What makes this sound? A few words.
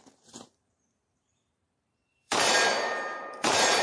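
pistol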